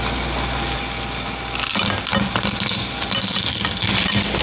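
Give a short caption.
A spatula scraping and stirring around the inside of a nonstick saucepan as chocolate is mixed into hot cream for ganache.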